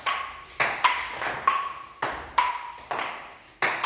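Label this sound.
table tennis ball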